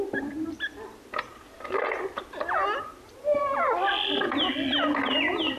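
Female francolin (teetar) calling: a string of squeaky, gliding chirps and twitters that turns busier about three and a half seconds in, ending with a quick run of short falling notes.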